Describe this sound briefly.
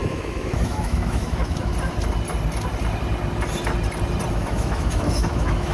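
Diesel engine of a rotary piling rig running with a steady low rumble, with a few metallic knocks as the rig handles a steel pile casing tube.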